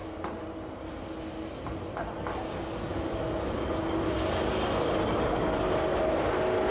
street ambience, tram 28 and cars waiting for passage, worker renovats a room, people walking by